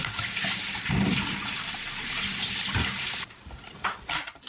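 Water running with a steady hiss, which stops about three and a half seconds in; two dull knocks come through it, and a few light clicks follow.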